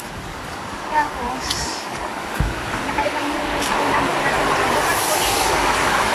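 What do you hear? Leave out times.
Street ambience on a wet road: a vehicle passes.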